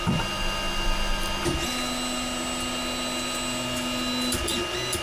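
Stepper motors of a Sovol SV01 3D printer whining in a steady tone as an axis is jogged, starting about two seconds in and pausing briefly before starting again near the end. Two sharp clicks come first, before the motion.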